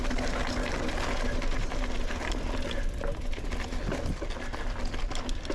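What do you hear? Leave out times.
Mountain bike rolling along a dirt and gravel single-track: tyre noise on the trail with frequent small clicks and rattles from the bike over bumps, over a low rumble.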